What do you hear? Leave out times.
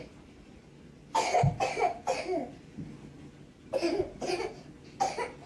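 A young child's voice holds a short high note.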